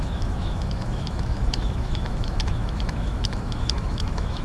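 Outdoor background noise: a steady low rumble with scattered short, sharp, high-pitched ticks.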